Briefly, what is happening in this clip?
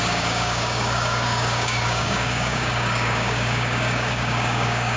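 Engines of a Wood-Mizer sawmill-and-edger setup running steadily at a constant speed, with a strong low hum and a dense mechanical whir over it, while a board is fed through the edger.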